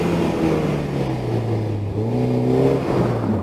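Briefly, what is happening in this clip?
1992 Porsche 968's 3.0-litre four-cylinder engine being driven hard through an autocross course.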